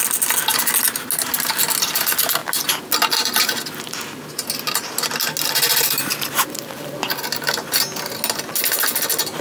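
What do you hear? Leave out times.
Ratcheting screwdriver clicking in quick runs, in several bursts with short pauses, as bolts are driven in to fasten a muffler heat shield.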